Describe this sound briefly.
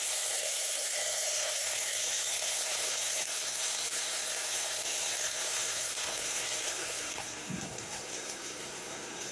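KATO N-gauge 787 series model train running on its track: a steady whirring hiss of the small motor and wheels with rapid light clicking.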